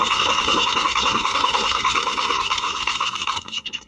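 Tractor diesel engine running with a rapid, even beat, dying away a little before the end.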